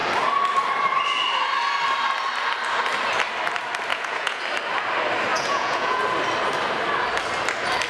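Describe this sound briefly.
Echoing indoor volleyball-gym ambience: repeated thuds of volleyballs bouncing and being hit on and over a hardwood court, with players' and spectators' voices and short high squeaks in the large hall.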